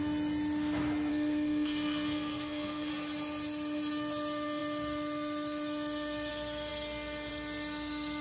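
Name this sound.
router spindle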